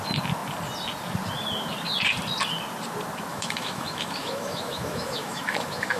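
Birds chirping faintly in the background, with a few soft clicks and taps as a puppy noses and mouths an egg on concrete.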